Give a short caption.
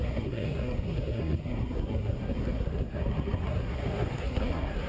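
The 2010 Ford F-150's V8 engine revs up and down in several surges as the truck slides on ice, heard from a camera mounted low on the truck's side. A steady rush of wind and driving noise lies under it throughout.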